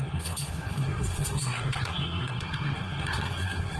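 Metal jewellery clinking and rattling lightly as it is handled, a few short jingles over a steady low hum.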